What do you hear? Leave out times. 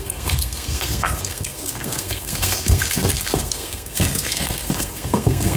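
Wooden spatula stirring thick choux dough in a stainless steel saucepan as an egg is worked in: irregular scrapes, taps and wet squelches of the sticky paste against the pan.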